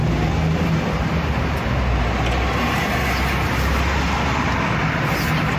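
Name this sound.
traffic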